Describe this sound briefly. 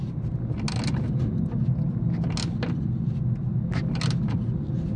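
Irregular metal clicks and clinks of a hand wrench or ratchet snugging up the bolts on the wiper motor mount bracket, over a steady low hum.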